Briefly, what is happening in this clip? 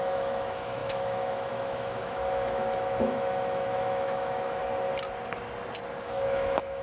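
Steady machine hum with two constant tones, over which come a few small sharp metallic clicks and taps as screws are driven into the clamp of a bullet piercing valve on a copper suction line.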